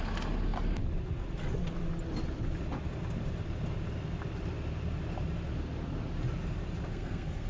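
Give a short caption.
Tow truck engine running steadily, a low rumble heard from inside the cab.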